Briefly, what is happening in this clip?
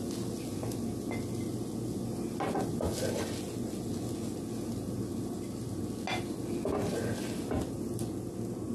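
Wooden spatula scraping and knocking in a frying pan and against a plate as fried rice is dished out: a handful of separate knocks over a steady low hum.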